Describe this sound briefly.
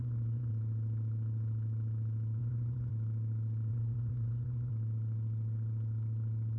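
Lotus-badged Opel Omega saloon's engine idling steadily through its exhaust.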